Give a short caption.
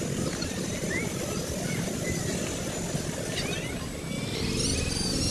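Steady low wind rumble on a handheld phone's microphone.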